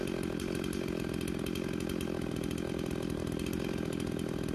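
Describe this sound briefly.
Stihl chainsaw engine running at a steady, unchanging speed, with no revving up or down.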